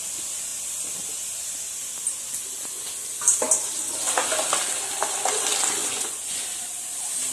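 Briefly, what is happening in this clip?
Part-cooked basmati rice and its boiling water poured from a pot into a metal colander.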